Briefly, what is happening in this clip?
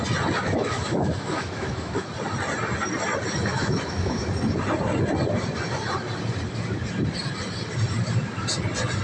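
Freight wagons loaded with logs rolling past at low speed, their wheels clicking and rumbling over the rails in an irregular run of knocks.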